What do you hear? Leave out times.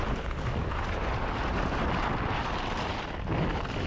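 Wind buffeting the camera microphone at speed, mixed with skis carving and scraping over packed snow.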